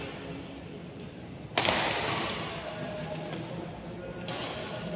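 Badminton racket striking a shuttlecock with one sharp, loud crack about two seconds in, ringing on in the hall's echo, with fainter hits around it.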